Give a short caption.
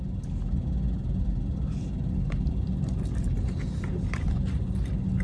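Steady low rumble of room noise, with a few faint clicks and taps from eating cake with a plastic fork out of a plastic tray.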